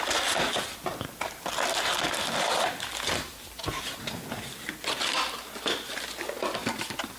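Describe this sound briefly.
Foil-wrapped card packs and the cardboard box of a 2020 Panini Select Baseball hobby box being handled as the box is opened and emptied: irregular crinkling and rustling of the pack wrappers.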